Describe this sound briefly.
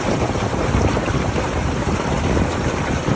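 Thick effluent slurry gushing from a corrugated hose into a poly tank, a steady heavy splashing pour as the tank fills.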